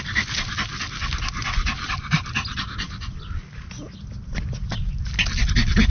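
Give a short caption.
Small Yorkshire terrier panting rapidly.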